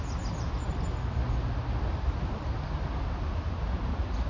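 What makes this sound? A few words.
bird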